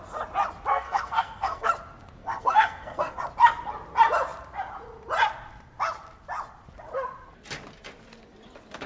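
Dogs barking in a quick, steady run of sharp barks, about three a second, for around six seconds before tailing off. A few sharp clicks follow near the end.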